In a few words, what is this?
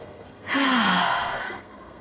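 sigh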